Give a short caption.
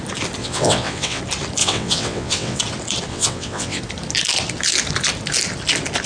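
Small pig chewing and crunching lettuce leaves: a steady run of short crisp crunches.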